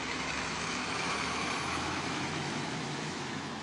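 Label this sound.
bus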